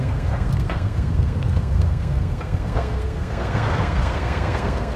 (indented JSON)
{
  "title": "鐵線里, Magong City - Small pier",
  "date": "2014-10-23 12:23:00",
  "description": "Small pier, The distance the sound of house demolition\nZoom H6 + Rode NT4",
  "latitude": "23.53",
  "longitude": "119.60",
  "altitude": "3",
  "timezone": "Asia/Taipei"
}